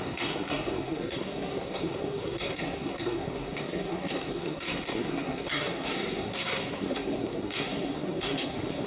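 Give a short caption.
Irregular sharp metal clinks and knocks from tools and fittings as an exhaust muffler is fitted inside a steel generator enclosure, over a steady hum.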